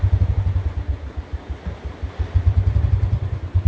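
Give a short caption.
Royal Enfield Standard 350 single-cylinder engine running at low revs with a rapid, pulsing thump.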